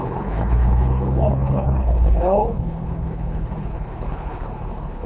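Vehicle's engine and road noise heard from inside the cab while driving. The engine note swells for a couple of seconds about half a second in, then settles back to a steady run.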